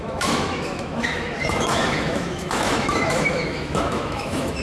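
Badminton rackets striking a shuttlecock in a doubles rally: several sharp hits about a second apart, each ringing on in a large echoing hall.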